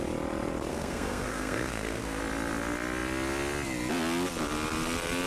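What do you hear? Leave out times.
Yamaha dirt bike engine being ridden hard, its revs rising and falling over and over.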